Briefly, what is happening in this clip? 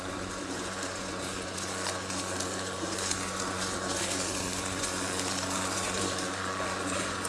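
Atlas 80V cordless brushless self-propelled lawn mower running under load while cutting grass.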